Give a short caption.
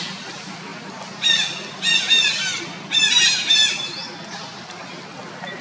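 Infant macaque giving high, squeaky calls in short runs of falling notes.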